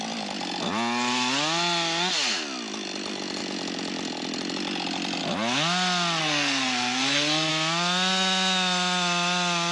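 Husqvarna 562 XP two-stroke chainsaw idling and revving up twice: a short burst about half a second in, then a longer run of about five seconds at high revs that dips briefly in pitch partway before dropping back to idle near the end.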